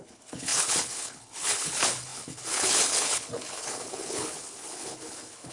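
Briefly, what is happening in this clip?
Clear plastic stretch wrap being slit with a utility knife and torn and crinkled off an aluminium pannier case, in several rustling bursts.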